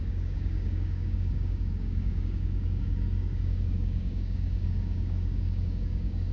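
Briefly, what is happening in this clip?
A motor cruiser's inboard engine running steadily under way: an even, low hum with no change in speed.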